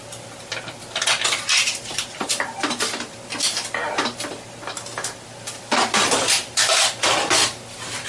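A plastic tub of Greek yogurt being opened by hand: scattered light clicks, scrapes and crinkles at the lid and seal, with a louder run of sharp clicks and scrapes about six to seven seconds in.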